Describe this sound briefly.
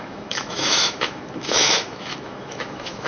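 Close-miked eating of black-bean-sauce noodles (gan jjajangmyeon).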